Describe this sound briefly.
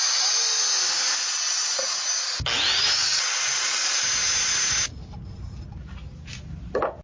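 Angle grinder with a thin cutting disc grinding through glass bottles, a steady high-pitched grinding hiss.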